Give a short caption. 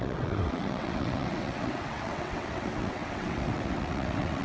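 Ocean surf breaking and washing up onto a sandy beach, a steady rushing noise, with some wind on the microphone.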